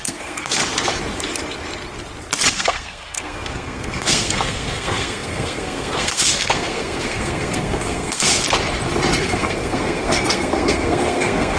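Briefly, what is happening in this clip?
Wheeled target carriage rolling along its rail track.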